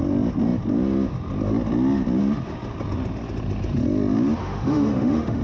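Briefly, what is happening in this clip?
Off-road dirt bike engine revving up and dropping back again and again.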